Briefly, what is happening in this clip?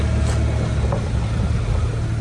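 Jeep engine running steadily with a low hum, with a few short knocks and rattles mixed in.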